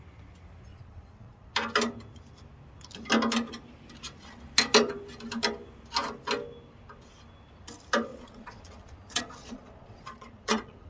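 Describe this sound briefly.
Metal fire poker raking through a bed of hot coals in a small steel wood stove's firebox.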